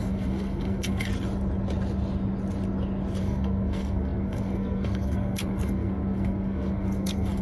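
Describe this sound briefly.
Chewing and eating, with scattered short mouth clicks and smacks, over a steady low hum with a constant drone from the air conditioning.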